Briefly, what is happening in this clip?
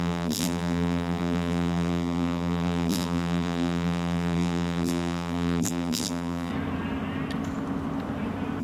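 Diesel engine running steadily.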